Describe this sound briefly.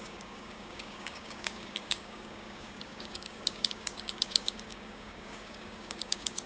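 Gray squirrel gnawing on a nut held in its paws: several bursts of quick, crisp crunching clicks.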